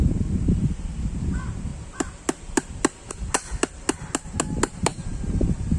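Farrier's hammer nailing a metal horseshoe onto a horse's hoof: a quick run of about a dozen sharp taps, about four a second, starting about two seconds in.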